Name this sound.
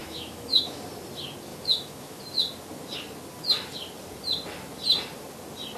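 house finch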